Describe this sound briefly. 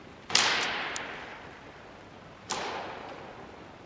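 Sharp cracks of a rope whip of cords, lashed by hand and echoing through a large hall.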